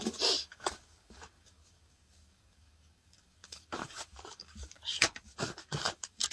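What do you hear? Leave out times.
Product sachets and small cardboard boxes being handled and sorted, giving scattered clicks, taps and brief crinkling rustles.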